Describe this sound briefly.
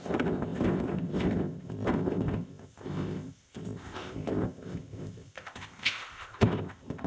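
Armloads of wooden tobacco sticks being dropped and slid into a pickup truck bed, knocking and clattering against each other and the bed.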